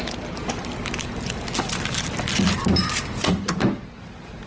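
Plastic food-waste bin and its hinged lid knocking and clattering: four sharp knocks close together about two and a half to three and a half seconds in, after some light rustling and clicking.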